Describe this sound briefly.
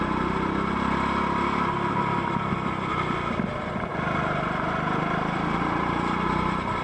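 Go-kart engine heard from the driver's seat, its revs rising and falling as the kart is driven round the track.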